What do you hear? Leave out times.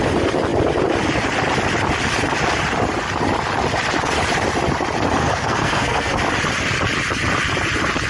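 Steady rush of a moving vehicle's road and tyre noise on a wet, slushy road, mixed with wind on the microphone.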